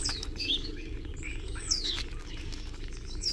bird feeder soundscape ... SASS ... bird calls from ... pheasant ... crow ... red-legged partridge ... robin ... blackbird ... collared dove ... starling ... tawny owl ... wren ... dunnock ... magpie ... house sparrow ... background noise ...